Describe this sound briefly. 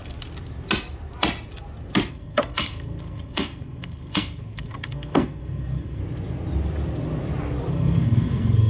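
Small hatchet with a vintage Collins Boy Scout axe head chopping a piece of wood held upright on a chopping block.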